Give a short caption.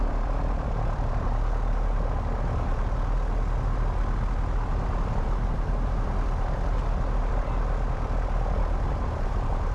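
Single-engine light aircraft's piston engine and propeller running steadily at low power while taxiing, heard from inside the cockpit.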